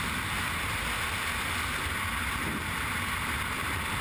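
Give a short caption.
Freefall wind rushing over a worn camera's microphone: a loud, steady rush of wind noise that does not let up.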